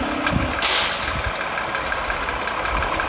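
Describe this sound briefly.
Mack automated side-loader recycling truck's engine running steadily while its hydraulic arm lifts and empties roadside carts.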